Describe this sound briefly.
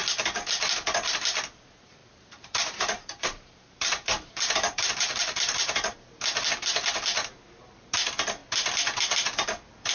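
Typing on a 1949 Moskva Model 2 manual typewriter: runs of rapid key and typebar strikes broken by short pauses.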